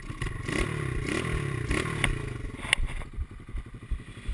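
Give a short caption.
Pit bike's small single-cylinder four-stroke engine under way on a rough dirt trail, revving up and down, with clattering knocks from the bumpy ground.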